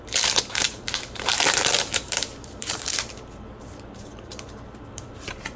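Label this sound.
foil wrapper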